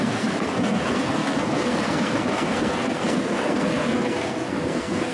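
Steady outdoor wash of wind and water noise, with a faint steady hum underneath.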